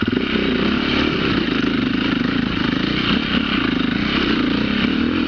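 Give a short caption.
Enduro dirt bike engine running under load on a rocky climb.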